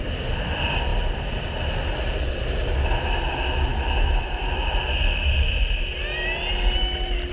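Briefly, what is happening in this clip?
Sea-Doo GTI jet ski running at speed: a steady engine drone with rushing water and wind buffeting the microphone.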